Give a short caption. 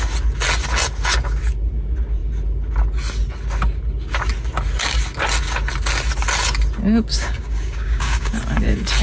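Pages being torn out of a hardback book near the spine, in many short crackling rips and paper rustles. A short stub of each page is left in so the spine stays intact.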